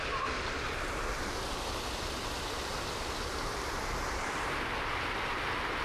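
Water-curtain fountain: many thin streams falling from a round rim into the pool below, making a steady splashing rush.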